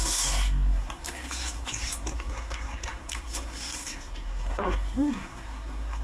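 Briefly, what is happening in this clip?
Close-miked eating sounds: chewing of saucy tteokbokki rice cakes and chopsticks clicking against a bowl.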